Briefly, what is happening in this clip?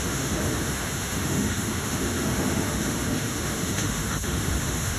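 Steady rain falling.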